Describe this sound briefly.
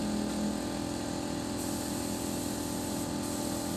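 An engine running steadily at constant speed.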